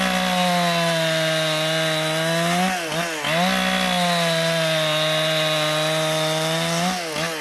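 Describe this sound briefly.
Husqvarna 395XP two-stroke chainsaw running at full throttle while ripping a log lengthwise into a plank.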